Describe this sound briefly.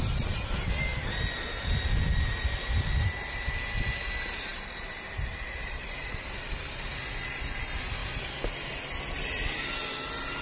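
Small electric motor and gears of a radio-controlled scale crawler truck whining.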